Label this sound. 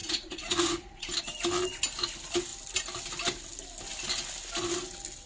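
hand pump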